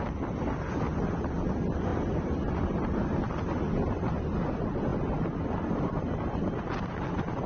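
Steady, loud wind rush buffeting a phone microphone on a moving scooter, with the Suzuki scooter's engine humming faintly and steadily beneath it.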